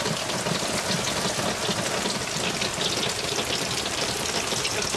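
Heavy thunderstorm downpour: rain pouring hard and steadily with an even, loud hiss.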